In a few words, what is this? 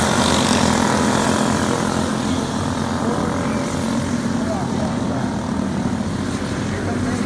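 kart engine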